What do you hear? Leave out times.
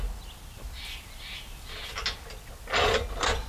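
Scattered metallic knocks and clanks from work on the steel track of a Woodland Mills HM126 bandsaw mill and its blocks.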